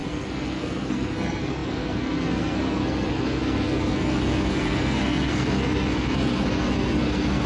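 Steady hiss with a low, even hum from a hall's air conditioning and open PA system, growing slowly louder.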